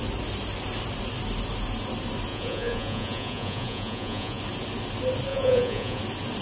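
Steady hissing noise, with faint voices in the background about two and a half and five and a half seconds in.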